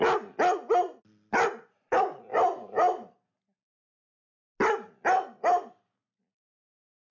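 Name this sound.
dog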